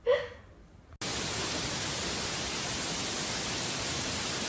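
A steady, even hiss like static starts abruptly just over a second in and holds at one level. Before it there is one short sound.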